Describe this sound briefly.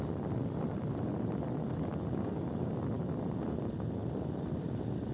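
Wind rushing steadily over the microphone of a moving kapchai (small underbone motorcycle), with the bike's engine running underneath.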